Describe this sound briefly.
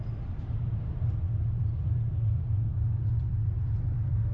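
Diesel locomotive of a freight train approaching, its engine rumble growing louder as it draws near.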